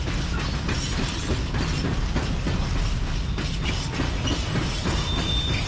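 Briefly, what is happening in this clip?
Freight train of covered hopper wagons rolling steadily past, the wheels clattering over the rail joints in a continuous heavy rumble.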